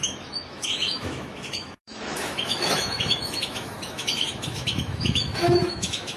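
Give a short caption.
Caged European goldfinches and other small finches chirping and twittering in many short, high calls.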